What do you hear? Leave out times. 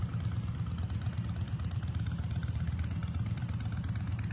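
Yamaha Bolt's air-cooled V-twin idling steadily through an aftermarket heat-wrapped exhaust, a low, even note.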